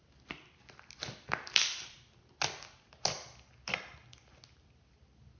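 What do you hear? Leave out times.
Hands kneading, folding and stretching glossy slime loaded with glitter, foam pieces and powders: an irregular run of sticky pops and crackles, some of them sharp and loud.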